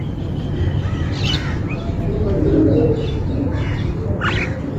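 Common mynas and doves at scattered grain: a few short, sharp bird calls about a second in and again near the end, and a low coo about two seconds in.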